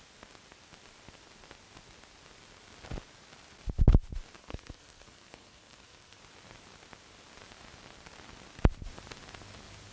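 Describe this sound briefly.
Blank soundtrack of a silent newsreel film.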